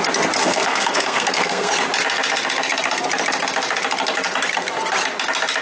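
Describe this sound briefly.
Metal spatulas chopping and tapping rapidly on a steel cold plate to mix and break up rolled ice cream: a fast, even clatter of metal on metal.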